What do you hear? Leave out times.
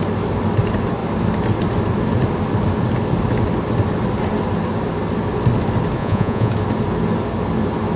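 Brass spinning top spinning on a clear concave dish: a steady low hum with scattered faint, irregular ticks.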